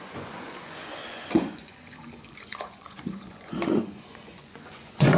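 Boiling water poured from a kettle into a mug of coffee granules, with a sharp knock about one and a half seconds in.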